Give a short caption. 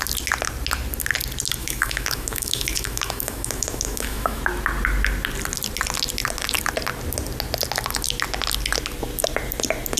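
ASMR mouth sounds close to the microphone.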